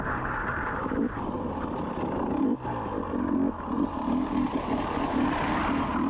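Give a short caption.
Off-road motorcycle engine being ridden, revving up and down with the throttle opening and closing.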